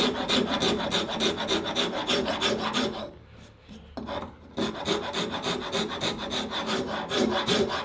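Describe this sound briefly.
Wood being worked with a rasp, with rapid rasping strokes on a cabreuva wood kunai blank.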